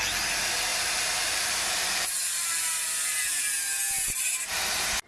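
Angle grinder's abrasive cut-off wheel grinding through a bimetal band saw blade: a loud, steady, hissy grinding that starts a fraction of half a second in and stops suddenly about half a second before the end.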